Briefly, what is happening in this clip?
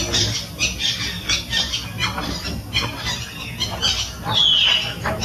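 Macaque squealing.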